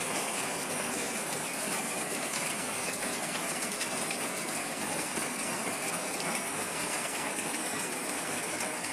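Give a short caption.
Heavy tropical downpour: torrential rain pouring down in a steady, dense hiss.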